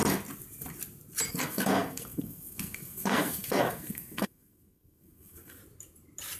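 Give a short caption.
Irregular clatter of a chainsaw being taken apart by hand on a workbench: plastic housing and metal parts knocking and clinking, tools set down on the bench, in bursts with short pauses.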